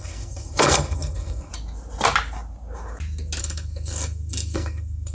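Two sharp plastic clicks about a second and a half apart, with a few fainter ticks, as a quick-release clamp on a plastic air-intake hose is worked free by hand, over a low steady hum.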